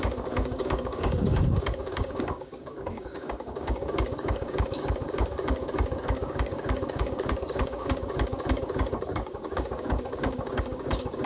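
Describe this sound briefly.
Elna Excellence 720 Pro sewing machine stitching a seam through layered cotton, a fast, even run of needle strokes over the motor's hum.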